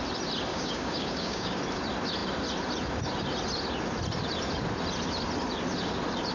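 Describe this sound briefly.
Small birds chirping over a steady outdoor background hum.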